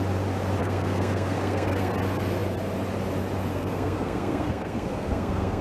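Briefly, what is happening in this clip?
Electric commuter train standing at a station platform: a steady low hum over a broad rumble.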